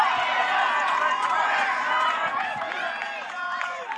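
Many high-pitched voices shouting and cheering at once from softball players and spectators, overlapping so no words come through. Loudest at the start, easing off toward the end.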